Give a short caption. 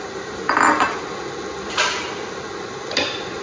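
Scattered clinks and knocks of kitchen utensils and containers being handled.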